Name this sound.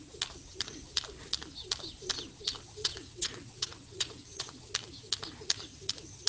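skipping rope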